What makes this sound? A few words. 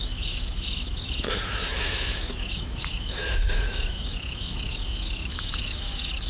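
cricket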